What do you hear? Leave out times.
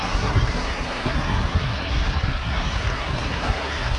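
Small North Sea waves washing up and foaming over a sandy beach, with strong wind buffeting the microphone in a continuous low rumble.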